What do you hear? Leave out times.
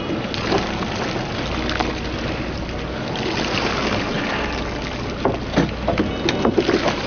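Steady wind and sea noise on an open boat deck, with a low rumble that comes and goes.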